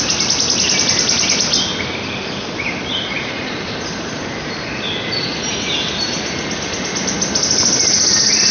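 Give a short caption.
Forest songbirds singing.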